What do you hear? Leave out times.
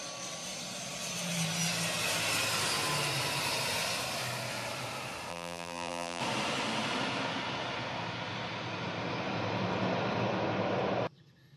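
ATR 72-500 turboprop airliner landing: the engines and propellers grow louder as it comes in close, with a whine falling in pitch. The noise stays loud as it rolls along the runway, swells again.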